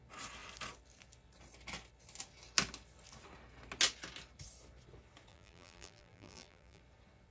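Small pieces of costume jewelry being handled: soft rustling with scattered light clicks, two sharper ones about a second apart near the middle.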